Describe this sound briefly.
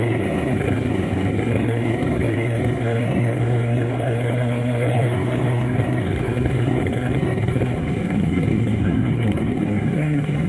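Two-stroke Kawasaki Ninja RR 150 engine running at high revs while riding. Its pitch holds steady.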